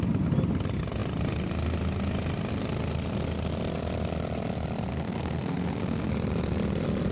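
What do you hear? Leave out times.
Minibike's small engine running steadily. Its pitch rises and falls gently with the throttle.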